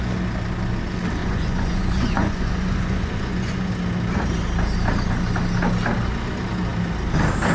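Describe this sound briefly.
JCB telehandler's diesel engine running steadily while it carries and sets down a load of scaffold parts.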